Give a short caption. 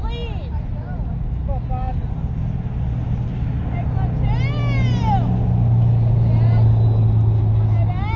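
Voices shouting and calling out across a softball field.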